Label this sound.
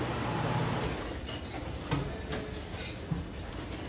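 vehicle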